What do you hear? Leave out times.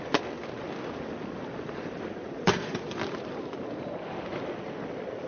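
A string of festival firecrackers going off.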